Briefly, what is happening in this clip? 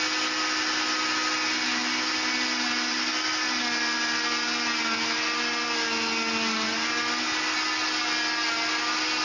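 Oscillating cast saw with a vacuum dust-extraction hose, running steadily while cutting off a leg cast. It gives a continuous motor hum and whine whose pitch wavers slightly as the blade works against the cast.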